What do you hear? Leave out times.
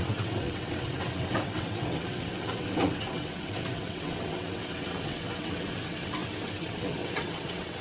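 Ryobi cordless floor sweeper pushed over a bare floor strewn with broken tile debris, its brushes running with a steady whirr and a dense rattle of grit and tile fragments being swept up.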